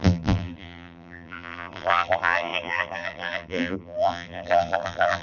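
A few sharp smacks right at the start, then loud, continuous laughter from about one and a half seconds in, breaking into quick pitched bursts.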